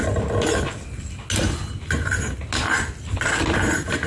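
A tomato being cut by hand with a knife and the pieces dropped into a steel pot of water, heard as several sharp clicks and light clatters.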